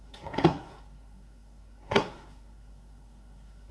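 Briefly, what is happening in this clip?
Leatherworking hand tools on a bench: a string of sharp, loud knocks from tools and a steel ruler being handled, with quieter scraping between them as a utility knife cuts leather along the ruler. A steady low hum runs underneath.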